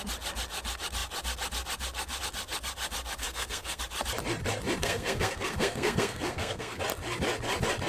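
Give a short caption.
Folding pruning saw cutting across a wooden pole in steady back-and-forth strokes.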